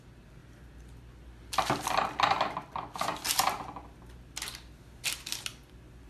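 Parchment paper crinkling, with light clicks and taps, as oven-baked eggplant slices are lifted off a parchment-lined baking sheet and laid into a glass baking dish. The crinkling is loudest in the middle, and a few sharp clicks follow near the end.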